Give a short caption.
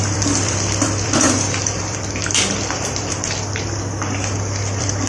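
Masala-coated fish slices shallow-frying in oil in a nonstick pan.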